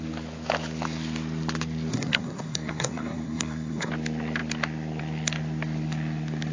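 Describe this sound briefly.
Pages of a bound paper cemetery register being leafed through, making many short soft ticks and flicks over a steady low hum.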